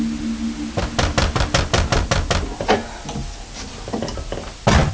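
Loud, rapid knocking on a wooden front door that starts about four and a half seconds in, after a run of fainter, quicker taps. A low steady hum at the start stops about half a second in.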